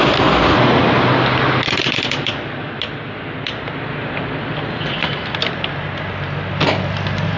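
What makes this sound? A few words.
road traffic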